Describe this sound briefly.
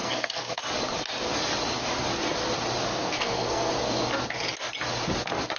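Rubbing and rustling handling noise close to the microphone, with scattered clicks and knocks, as an AR-15 rifle is moved about and handled on a towel-covered table. A steady low hum runs underneath.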